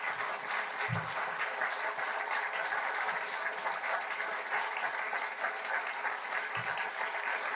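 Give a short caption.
Large audience clapping steadily in a standing ovation, many hands at once making a dense, even crackle.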